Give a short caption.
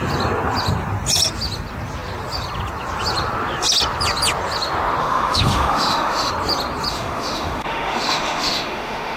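House sparrows chirping: many short, high chirps scattered throughout, a few of them loud and close, over a steady background hum.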